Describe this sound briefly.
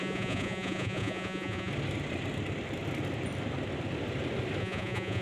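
KRL commuter electric train passing along the track.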